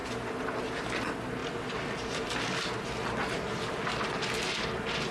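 Bible pages rustling as they are turned to look up a passage: a scattered run of short, soft paper swishes over a steady low room hum.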